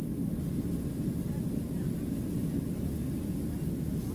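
Steady low rumble heard inside the cabin of a Boeing 737-700 taxiing: its CFM56-7B engines running at low taxi thrust along with the rolling of the airliner on the taxiway.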